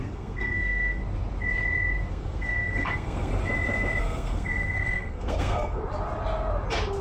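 A tram's door warning signal: five high beeps about a second apart, over the tram's low rumble. Two sharp clunks follow, the loudest about a second after the last beep, as the sliding doors shut.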